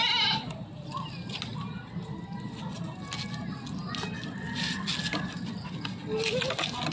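A brief wavering animal call right at the start. Then dry twigs and leaves rustle and crackle as they are handled by hand, with a cluster of sharper cracks near the end.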